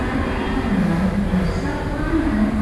Songjiang Nanjing Station - Into MRT stations